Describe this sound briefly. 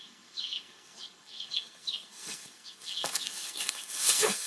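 Small birds chirping in short, falling chirps, repeated throughout.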